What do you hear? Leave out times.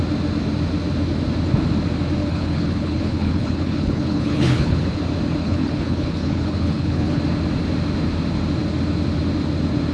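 Steady engine and tyre noise of a vehicle travelling on a smooth asphalt road.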